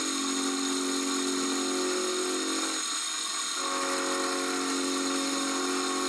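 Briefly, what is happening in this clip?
Milling machine running with an end mill facing a cast C-clamp. A steady high motor whine runs throughout.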